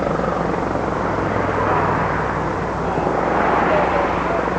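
Steady drone of engines and vehicle traffic, with faint rising and falling tones in the middle as something passes.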